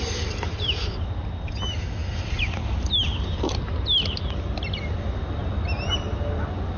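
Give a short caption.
A bird chirping, about six short calls that slide downward in pitch, over a steady low rumble and a few faint clicks. The motorcycle's engine is not running.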